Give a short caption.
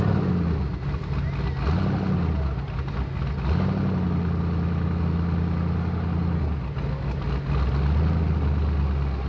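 Drag race car engines idling at the starting line with a steady, lumpy low note.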